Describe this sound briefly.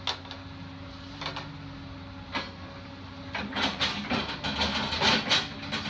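Tracked excavator engine running steadily while the bucket digs into a stump's root ball, with repeated knocks, scrapes and clatters of roots and soil.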